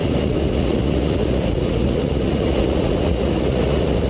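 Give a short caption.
2007 Shelby GT500's supercharged 5.4-litre V8 accelerating.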